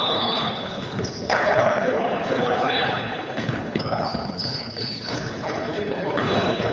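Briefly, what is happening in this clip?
Basketball game in a gymnasium: the ball bouncing on the hardwood floor, short high squeaks of sneakers, and players calling out, all echoing in the large hall.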